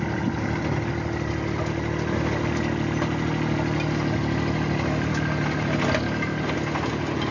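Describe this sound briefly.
Compact Kubota four-wheel-drive tractors' diesel engines running steadily under load while a rotavator churns dry, cloddy soil, with scattered clicks and knocks through the engine sound.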